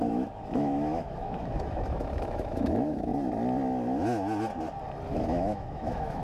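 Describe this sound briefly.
2019 KTM 300 XC's two-stroke single-cylinder engine revving up and down over and over as the dirt bike is ridden along a rough bush trail.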